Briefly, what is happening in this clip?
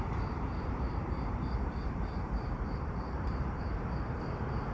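Crickets chirping in a steady, high, pulsing rhythm over a constant low rumble.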